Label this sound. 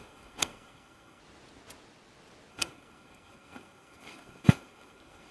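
lighter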